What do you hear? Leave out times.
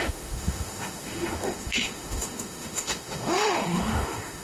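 A fabric suitcase being zipped shut and handled: a zipper pull drawn along the soft-sided case, with rustling of the fabric and scattered sharp clicks.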